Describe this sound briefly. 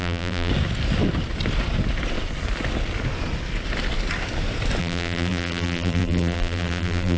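Wind buffeting the action camera's microphone as a mountain bike is ridden at speed down a rocky gravel trail, mixed with the rolling noise of the tyres on the dirt.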